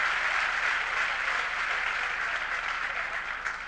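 Crowd applauding, dying away near the end.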